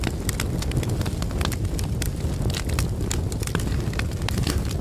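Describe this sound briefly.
Fire burning in a fireplace: a steady low rumble of flames with frequent sharp crackles and pops, and a few louder snaps scattered through.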